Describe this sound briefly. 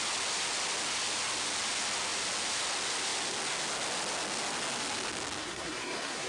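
F/A-18 fighter jet engines running on a carrier flight deck: a loud, steady jet roar.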